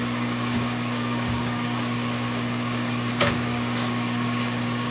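Steady low machine hum, like a motor running, with a single sharp click or knock about three and a half seconds in.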